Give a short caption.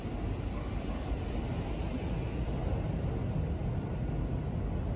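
R46 subway train pulling into the station alongside the platform.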